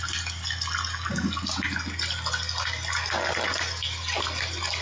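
Water running steadily with a crackly splashing hiss, and the paper pages of a picture book being handled and flipped a few seconds in.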